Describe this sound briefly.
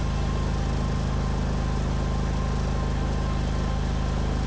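Steel Green sprayer's Briggs & Stratton Vanguard 21 hp V-twin engine running at a steady speed.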